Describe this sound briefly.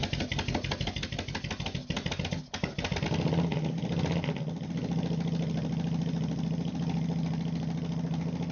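Harley-Davidson Shovelhead V-twin, just kick-started, running through open exhaust pipes.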